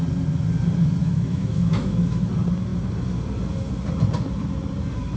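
Kobelco hydraulic excavator's diesel engine running steadily under load as it clears brush, with a couple of sharp knocks about one and a half and four seconds in.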